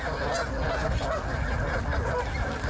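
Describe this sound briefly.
Canada geese honking, many short calls overlapping throughout.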